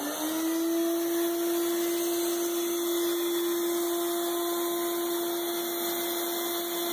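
Vacuum cleaner switched on, its motor spinning up over about a second and then running steadily with a constant whine and rushing air. Its hose is sucking the broken-off helicoil tang out of the bottom of a bolt hole in an aluminum cylinder head.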